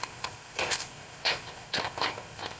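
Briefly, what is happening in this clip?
Scissors cutting through cardstock: a string of sharp snips.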